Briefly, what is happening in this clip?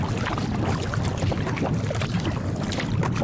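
Choppy water splashing and slapping against a sea kayak's hull as it moves through small waves, with wind rumbling on the microphone.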